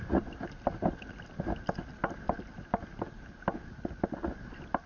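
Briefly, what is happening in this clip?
Water splashing and washing along the hull of a moving pedal boat, close to the microphone, with many small irregular clicks and scrapes.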